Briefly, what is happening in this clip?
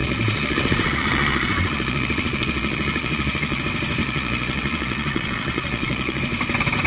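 Go-kart engine running, heard from onboard the kart.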